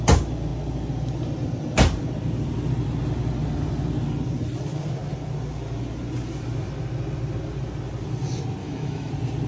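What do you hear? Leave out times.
Steady low mechanical hum, typical of the camper's air conditioner running.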